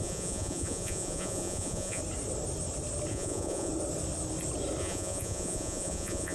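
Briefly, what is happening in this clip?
Steady high-pitched chorus of crickets, over a low rumble of wind on the microphone, with a few faint clicks.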